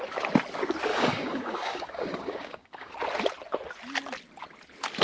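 Footsteps and rustling along a shallow stream edge, with light splashing of water, broken by a sharp knock near the end.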